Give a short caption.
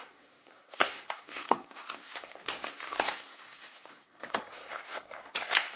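Cellophane shrink-wrap crinkling and tearing as a sealed Crown Royale hockey card box is unwrapped by hand and its cardboard lid opened: a run of irregular crackles and rustles.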